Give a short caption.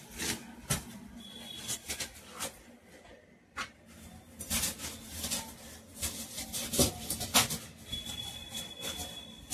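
Long-handled broom brushed and scraped against the walls and ledges in irregular strokes, sweeping down cobwebs and dust.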